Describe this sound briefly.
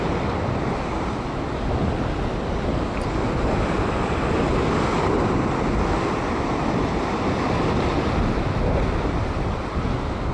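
Sea surf washing and breaking over coastal rocks, with wind buffeting the microphone.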